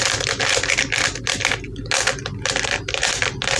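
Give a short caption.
ShengShou 3x3 speedcube being turned fast, a dense run of rapid plastic clicks and clacks from its layer turns, on a cube its owner finds very stiff to turn.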